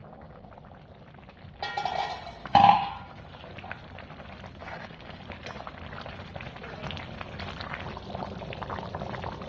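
Rice boiling hard in a pan of spiced water on high flame: a steady bubbling hiss. Two metallic clanks come about one and a half and two and a half seconds in, the second the louder.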